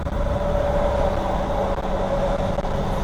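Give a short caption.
Semi truck engine and road noise heard from inside the cab at highway speed.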